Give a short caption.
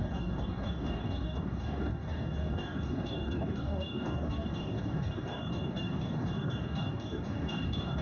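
Canadian Pacific freight train passing through a grade crossing.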